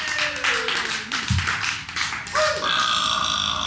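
Scattered clapping with whoops and shouts from a small club audience. A steady held tone rings through the last second and a half and cuts off suddenly.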